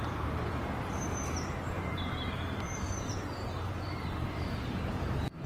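Small birds calling with short high chirps every second or so, over a steady low background rumble. The sound cuts out for an instant near the end.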